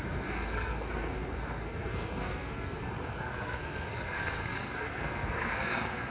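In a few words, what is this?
helicopter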